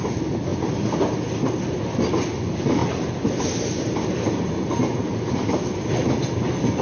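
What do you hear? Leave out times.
Freight train of BOBYN bogie hopper wagons rolling past close by, its wheels clattering steadily over the rail joints, with a faint wheel squeal now and then.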